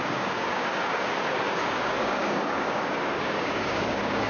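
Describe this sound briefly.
Small surf washing onto a long sandy beach: a steady rushing noise, with wind rumbling on the microphone at times.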